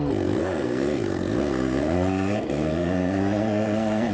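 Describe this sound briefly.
A close, loud engine revving up and down repeatedly, its pitch rising and falling over and over.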